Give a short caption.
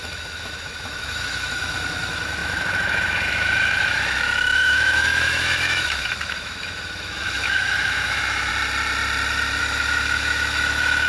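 Harley-Davidson V-twin motorcycle engines running as a group of bikes pulls away and rides off.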